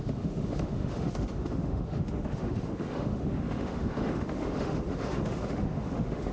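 Heavy wind noise on the microphone over a mountain bike descending a dirt trail at speed: tyre roar with scattered clicks and rattles from the bike.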